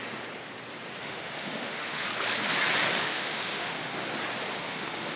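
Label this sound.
waves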